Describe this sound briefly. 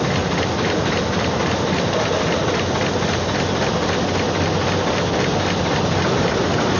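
Working farm machinery running steadily: a dense mechanical clatter with a fast, even rhythm and a hiss.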